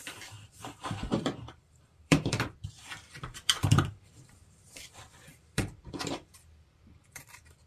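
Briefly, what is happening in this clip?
Wired fabric ribbon rustling and crinkling in short bursts as it is pulled off the spool, twisted and folded into loops, with a few sharp clicks and snaps.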